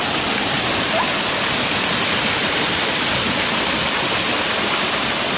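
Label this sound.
waterfall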